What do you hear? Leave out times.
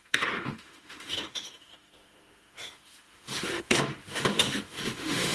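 Electric drill boring through thin-walled rectangular steel tubing, in two runs.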